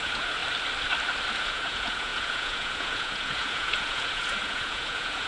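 Steady rushing of a fast-flowing whitewater river.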